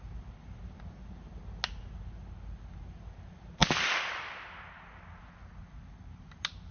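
.22 LR rimfire rifle shot about four seconds in: a single sharp crack followed by about a second of echo fading away. Two fainter sharp clicks come before and after it.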